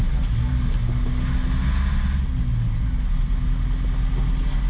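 Truck engine running steadily under way, a low hum with road noise; a brief rush of noise swells and fades about two seconds in.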